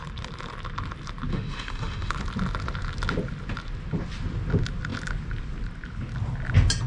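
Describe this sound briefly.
Light clicks and knocks of camp cookware being handled, over a steady hiss.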